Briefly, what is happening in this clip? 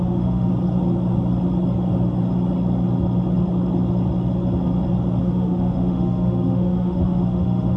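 Whirlpool ice machine's refrigeration compressor running steadily, an even low hum with a few fixed tones that does not change.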